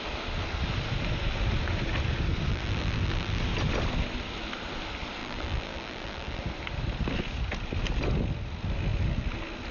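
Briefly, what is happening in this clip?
A mountain bike ridden over rough ground, with wind buffeting the microphone and the bike rattling, with scattered sharp knocks.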